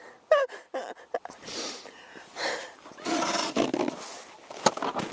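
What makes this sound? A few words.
snowboarder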